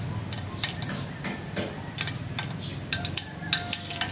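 Metal scissor tip clicking and scraping against the screw and fitting of a non-stick frying pan's handle, used as a makeshift screwdriver. The ticks come irregularly, several a second, over a low steady hum.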